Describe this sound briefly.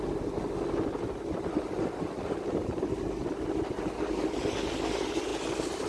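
A vehicle's engine heard from on board while driving, with road noise.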